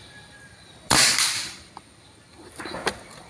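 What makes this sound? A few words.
air rifle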